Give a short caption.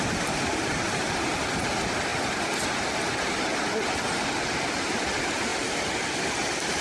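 Steady wash of surf breaking on a beach.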